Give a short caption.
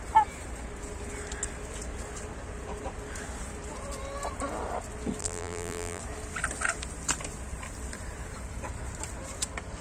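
Bresse chickens calling while they forage.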